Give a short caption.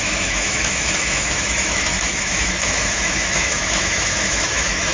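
Indoor cake fountain (cake-candle spark fountain) burning with a steady sizzling hiss, with a few small crackles.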